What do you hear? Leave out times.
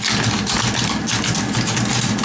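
Computer keyboard typing.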